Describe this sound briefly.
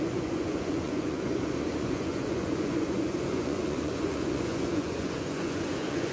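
Steady rushing noise of ocean surf breaking and washing up a sandy beach.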